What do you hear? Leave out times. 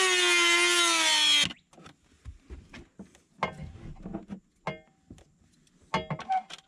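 Dremel rotary tool with a cut-off wheel cutting into a plastic dash trim panel, its high motor whine wavering up and down in pitch.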